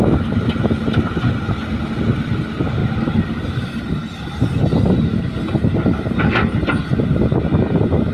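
Caterpillar E120B tracked hydraulic excavator's diesel engine running steadily under load as the machine swings and digs.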